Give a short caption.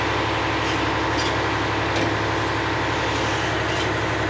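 An engine running steadily, an unchanging drone with a low hum and several steady higher tones, like a boat engine idling.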